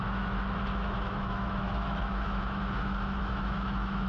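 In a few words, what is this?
car engine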